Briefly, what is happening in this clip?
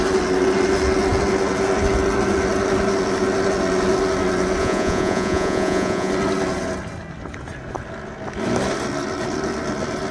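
A 2000-watt, 48-volt electric go-kart motor whines steadily as the kart drives along.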